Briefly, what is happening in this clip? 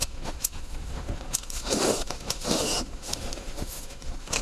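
Close-miked eating sounds: a person biting and chewing food, with many sharp, quick mouth clicks.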